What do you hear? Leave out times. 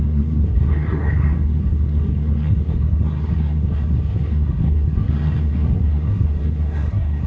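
Steady low rumble of an Endeavour diesel railcar running along the line, heard from inside the carriage.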